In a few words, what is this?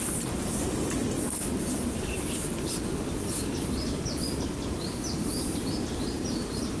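bird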